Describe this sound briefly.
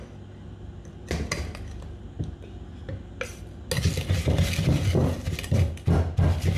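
Wooden pestle knocking and stirring in a wooden mortar, with a ceramic spoon clattering against it.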